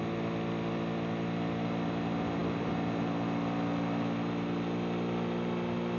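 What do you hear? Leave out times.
Suzuki GSX-S150's single-cylinder engine running under way at a steady cruising speed.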